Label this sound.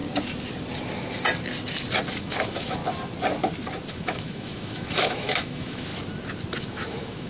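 hand tools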